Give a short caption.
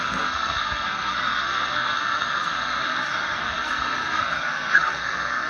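Steady road and wind noise inside a moving car's cabin, an even hiss.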